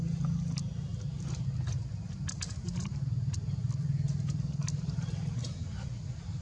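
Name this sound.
engine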